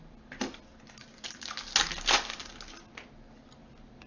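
Hands tearing open a hockey card pack, the wrapper crinkling and crackling in a few bursts, loudest about two seconds in.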